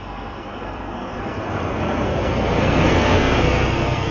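Mercedes-Benz Tourismo coach driving past: its diesel engine's low drone and its tyres on the road build up, are loudest about three seconds in as the coach passes, then begin to fade.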